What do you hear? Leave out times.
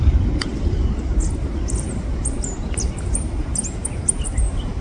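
Birds chirping: many short, high-pitched chirps scattered throughout, over a steady low rumble.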